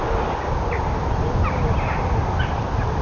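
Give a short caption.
A bird giving a series of short, low hooting or cooing calls, each rising and falling, with a few brief higher chirps from small birds, over a steady low rumble.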